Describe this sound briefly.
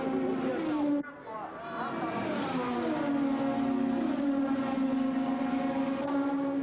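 1975 Formula One cars' racing engines at high revs as the cars pass through a corner on the opening lap. The engine notes rise and fall with passing and gear changes.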